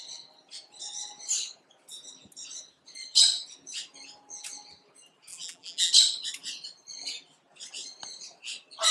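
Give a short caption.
Small birds chirping in an aviary: many short, high calls in quick succession.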